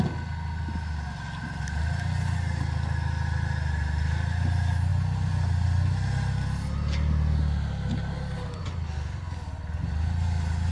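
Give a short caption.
Rock-crawling Jeep Wrangler's engine running steadily at low revs as it crawls down over boulders, with a few sharp knocks scattered through.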